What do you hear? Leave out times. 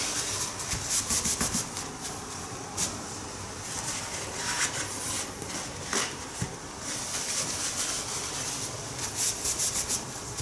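Toilet paper torn from a roll and crumpled, and tissue rubbed and scrubbed against a tatami mat: short scratchy rustles on and off, with a few sharp knocks.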